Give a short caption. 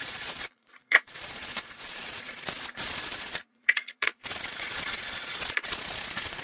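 Folded 80-grit sandpaper rubbed by hand over a hardened resin coat.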